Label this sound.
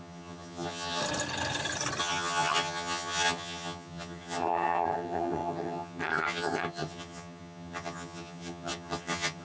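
pouring water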